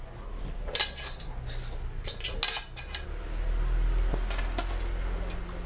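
Metal pots, steel bowls and a mesh strainer clinking and clanking as they are handled, in two bursts of ringing clinks followed later by one sharp click, over a steady low rumble.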